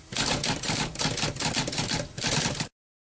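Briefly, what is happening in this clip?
Typewriter typing.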